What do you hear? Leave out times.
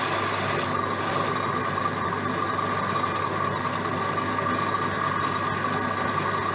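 Pillar drill press running with a small cutter grinding into the dogs of a hardened steel gearbox gear, back-cutting their leading edges so the gear stops slipping out of mesh.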